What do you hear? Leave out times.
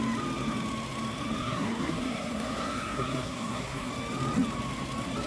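3D printer running a print: its stepper motors whine in slowly rising and falling pitches as the head moves, over a steady fan hum.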